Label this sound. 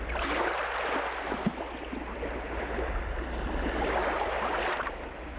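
waves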